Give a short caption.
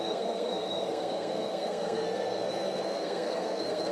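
Homemade jet engine running: a loud, steady combustion roar with a thin high turbine whine that climbs slowly in pitch.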